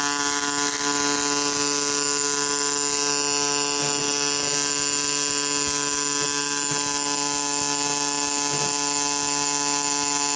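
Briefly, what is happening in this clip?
Robotic MIG welding arc buzzing with a steady, even tone.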